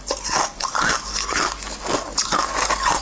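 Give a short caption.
Close-miked ASMR eating: a person biting into and chewing hard, crunchy chunks of food, a dense run of sharp crackling crunches with no pause.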